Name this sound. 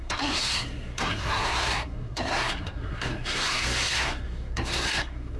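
griddle scraper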